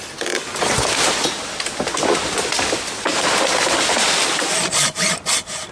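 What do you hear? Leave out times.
A maple trunk being cut down with a large Silky Katanaboy folding saw. A fast run of crackling as the wood fibres give way at the cut comes first.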